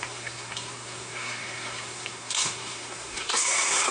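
KitchenAid stand mixer switched on about three and a half seconds in, its motor running steadily as the beater creams butter and sugar in the steel bowl. A sharp click comes about a second before it starts.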